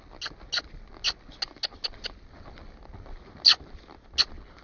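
Walking-horse mare moving at a gait over sand arena footing under a rider: soft, uneven hoof thuds with irregular sharp clicks, two or three a second.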